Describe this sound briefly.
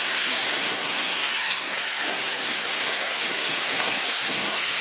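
Steam locomotive letting off steam in a loud, steady hiss.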